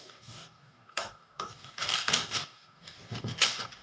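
A 4x4 puzzle cube being turned by hand: quick plastic clicks and clacks of its layers turning, in irregular bursts, the loudest near the end.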